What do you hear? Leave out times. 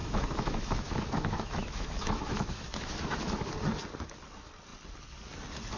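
Riding noise from a Propain Ekano 2 CF e-mountain bike on a trail: the tyres roll over the ground and wind buffets the microphone.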